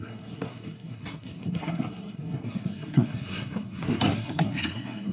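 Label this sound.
wind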